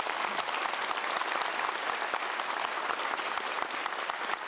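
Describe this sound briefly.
Large seated audience applauding.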